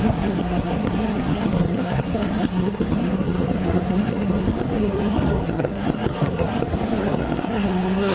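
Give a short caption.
DJI Phantom 2 quadcopter's motors and propellers buzzing steadily, heard through the GoPro camera mounted on it, over a rush of wind noise.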